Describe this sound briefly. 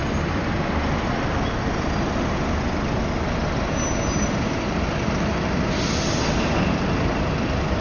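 Steady city street traffic noise from passing road vehicles such as buses and trucks.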